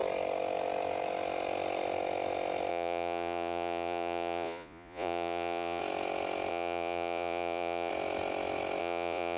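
Handheld cordless tyre inflator running steadily as it pumps up a soft bicycle tyre that read only 5 PSI. It stops for about half a second about halfway through, then starts again.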